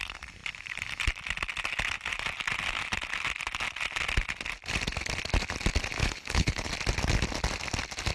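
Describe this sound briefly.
Waterfall rushing steadily.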